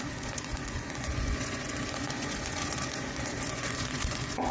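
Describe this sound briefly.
Onion frying in awarma fat, sizzling with many small crackles as washed bulgur wheat is poured into the pot and stirred with a wooden spoon.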